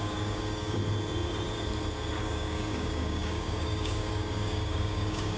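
A steady mechanical drone with a low hum, even in level and pitch throughout.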